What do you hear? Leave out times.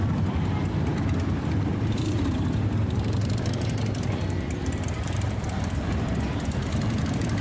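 Motorcycle engines rumbling steadily as bikes ride past along the street, a continuous low, heavy drone.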